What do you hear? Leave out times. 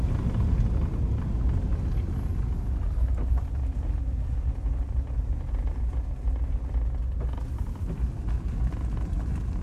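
Inside a moving car: a steady low rumble of engine and tyres on the road while driving.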